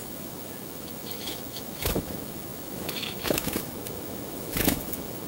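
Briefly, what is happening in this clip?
Small birds, dark-eyed juncos and a chickadee, hopping and pecking around a metal seed tray and the evergreen above it.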